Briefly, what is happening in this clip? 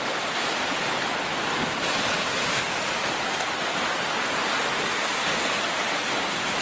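Ocean surf: small waves breaking and washing up the sand in white foam, a steady rushing wash.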